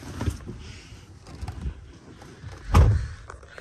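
Handling and rustling noises inside a truck cab, with small knocks and one heavy, dull thump about three seconds in.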